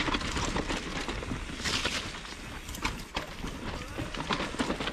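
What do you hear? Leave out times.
Mountain bike descending a rooty dirt singletrack: tyres rolling and the bike rattling with frequent clicks and knocks over bumps, under a steady low wind rumble on the bike-mounted action camera's microphone.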